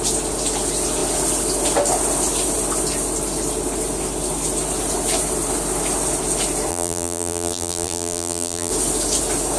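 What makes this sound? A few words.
shower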